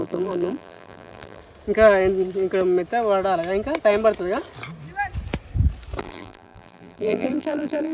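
A person's voice speaking in three stretches, about a second at the start, a longer run from two to nearly four and a half seconds in, and again just before the end. The quieter gaps hold faint clicks and a brief low rumble about five and a half seconds in.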